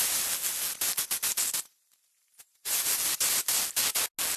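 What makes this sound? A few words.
hammer drill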